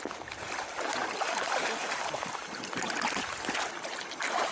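Irregular splashes in shallow river water as a hooked fish is brought to a landing net, over the steady rush of the river. There are a few separate splashes, with a quick cluster of them past the middle.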